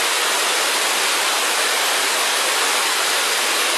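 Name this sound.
hiss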